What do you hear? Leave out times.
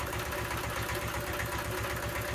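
Changchai 12 hp single-cylinder diesel engine running steadily with a fast, even firing beat. The seller takes its clean sound as the sign of an engine in good working condition.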